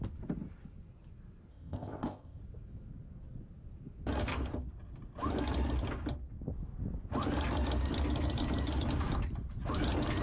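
Anchor windlass hauling in the anchor chain: the motor runs in several stop-start runs with a whine, the chain rattling over the bow roller. Before the windlass starts there are a few light metallic clinks.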